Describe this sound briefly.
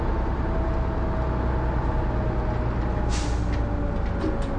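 Leyland Leopard bus's Leyland 680 diesel engine running under way.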